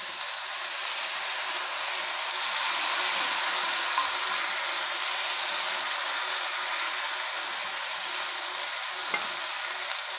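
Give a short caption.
Thin rava dosa batter sizzling as it is poured onto a hot dosa tawa over chopped onion.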